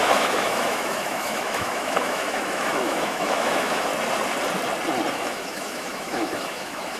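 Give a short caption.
Steady splashing and rushing of water as a cow moose wades chest-deep through a lake, pushing a wake.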